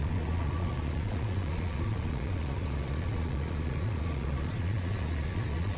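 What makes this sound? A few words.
fire truck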